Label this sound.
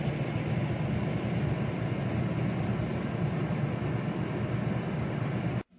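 food dehydrator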